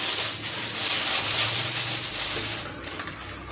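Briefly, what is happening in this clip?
A clear plastic bag crinkling and rustling as it is handled.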